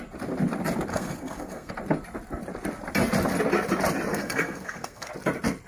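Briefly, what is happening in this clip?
Oil palm fruit bunches being unloaded from a pickup bed and dropped onto a heap: irregular heavy thuds and crashes as the bunches land.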